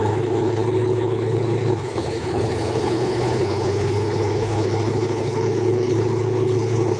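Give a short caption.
Twin-turbo 6-litre V8 of a Holden VE Commodore Berlina, fitted with twin Garrett GT2876R turbochargers, running on a chassis dyno.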